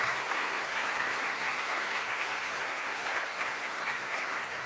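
Audience applauding: many hands clapping in a steady, dense patter that eases slightly near the end.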